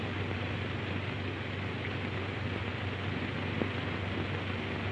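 Steady hiss with a low hum from an old, worn sound-film soundtrack during a pause in the dialogue.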